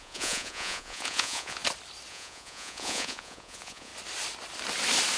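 Rustling and scuffing of fabric kit being handled on a canvas camp bed, with several sharp clicks in the first two seconds and swells of rustling about three and five seconds in.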